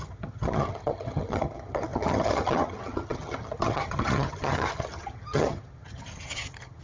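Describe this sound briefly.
Plastic wrap and cardboard packaging of a trading-card box crinkling and rustling as it is unwrapped and opened by hand.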